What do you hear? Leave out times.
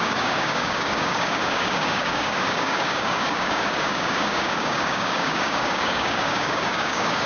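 Shallow stream rushing over stones and pebbles in small rapids: a steady, even babble of running water.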